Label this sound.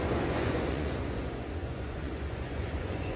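sea waves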